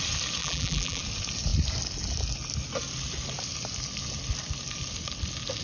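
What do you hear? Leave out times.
Chopped red onions sizzling steadily as they fry in hot oil in a steel pot, with a few light knocks and clicks as more onions are tipped in.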